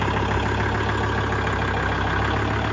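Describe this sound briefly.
Kubota L3750 compact tractor's diesel engine running steadily while working its front loader.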